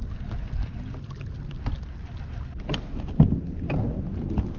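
Wind buffeting the microphone over water lapping around a kayak, with a few sharp knocks about three to four seconds in.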